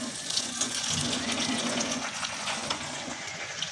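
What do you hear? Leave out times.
A spatula stirring and turning cooked rice in a pot: irregular scraping against the pan, with a few light knocks.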